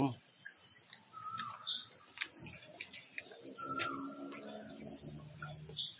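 Steady high-pitched drone of an insect chorus, with three short falling chirps over it and a brief voiced sound near the start.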